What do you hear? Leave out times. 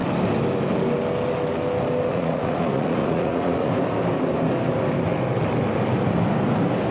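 Demolition derby cars' engines, straight out of open exhaust stacks, running and revving together in a loud, continuous din whose pitch rises and falls as the drivers throttle up. Occasional knocks of the cars ramming one another show through.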